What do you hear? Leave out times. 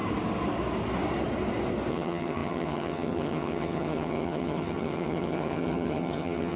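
Diesel-hauled Taksaka passenger train passing at speed.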